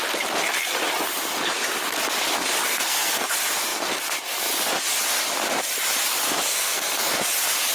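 Skis sliding and crunching through fresh snow with each stride, a steady hiss broken by short crunches.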